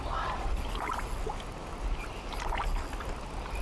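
A spinning reel being wound in on braided line under the load of a hooked pike, heard faintly over a steady low rumble of wind and lake water around a small boat.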